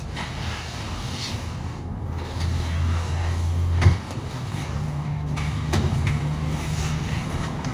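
An engine running steadily at a low pitch, stepping up to a somewhat higher pitch about halfway through, with a short knock just before the change. Rakes and screeds scrape faintly over wet concrete.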